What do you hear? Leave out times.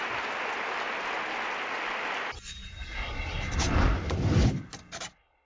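Audience applauding steadily.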